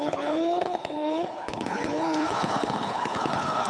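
Turbocharged 1JZ engine of a drifting BMW E36 with its exhaust popping and crackling in rapid sharp cracks, thickest from about one and a half seconds in. A voice over a loudspeaker runs underneath.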